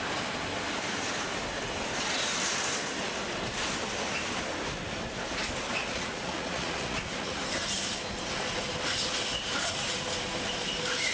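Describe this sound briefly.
GBRf Class 66 diesel locomotive, a two-stroke V12, running through and passing close by with an intermodal container train.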